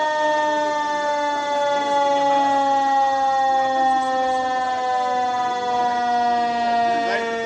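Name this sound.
siren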